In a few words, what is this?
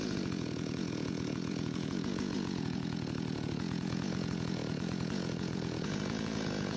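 chainsaw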